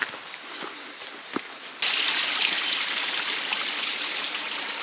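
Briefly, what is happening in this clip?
Footsteps knocking on a stony forest path while a small bird repeats short high notes.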